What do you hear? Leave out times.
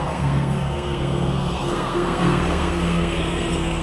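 Street traffic on a snowy road.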